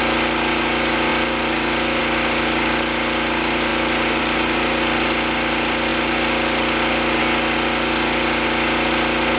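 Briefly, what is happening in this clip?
Pressure washer running steadily at one constant pitch, with the hiss of its surface cleaner spraying concrete.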